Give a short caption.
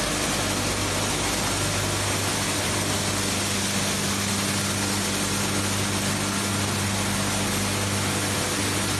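Machinery of a PE/PP plastic washing line running: a steady hum with an even rush of noise over it.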